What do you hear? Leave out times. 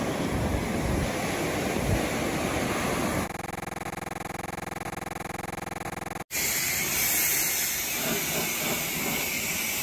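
Waves breaking on a beach.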